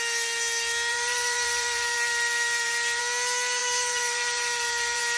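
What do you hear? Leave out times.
Dremel rotary tool cutting through a metal rod, a steady high-pitched whine.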